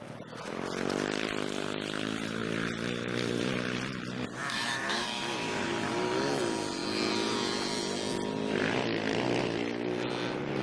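Small motocross dirt bike engine running hard along the track, its pitch rising and falling as the throttle opens and closes.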